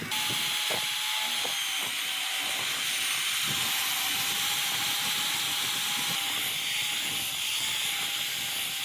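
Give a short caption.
Corded electric hand drill with a wide boring bit drilling into a wooden stump, its motor whining steadily under load.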